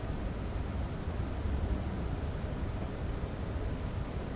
Ambience Room
Athmo, Room